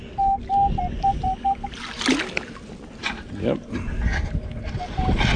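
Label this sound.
metal detector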